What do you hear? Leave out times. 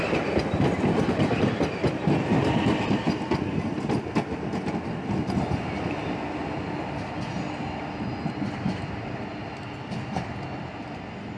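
Two coupled PESA Acatus Plus (EN64) electric multiple units pulling out and passing close by, wheels clattering over the rail joints.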